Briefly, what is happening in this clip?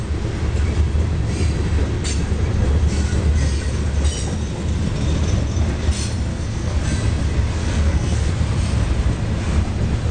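Freight train of covered hopper cars rolling past: a steady low rumble of steel wheels on rail, with repeated clicks as the wheels cross rail joints and short high-pitched wheel squeals now and then.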